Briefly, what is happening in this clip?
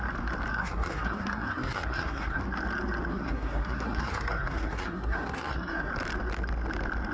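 Wind buffeting a moving action camera's microphone and mountain-bike tyres rolling over dirt singletrack, with constant rattles and knocks as the bike jolts over bumps.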